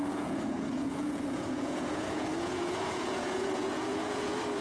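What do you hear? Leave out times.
A pack of dirt-track pro trucks racing around the oval, their engines running loud together, the engine pitch rising and falling as they go through the turns and down the straights.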